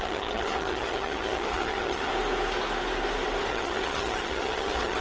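Cornmeal-coated catfish fillets sizzling steadily in about half an inch of hot oil, around 340°F, in a cast iron skillet.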